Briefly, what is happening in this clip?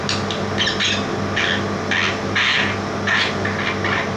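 Budgerigar chattering in a run of short, scratchy chirps at an irregular pace, over a steady low hum.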